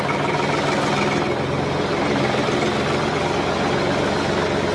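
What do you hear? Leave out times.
Engines of heavy farm machinery running steadily under load.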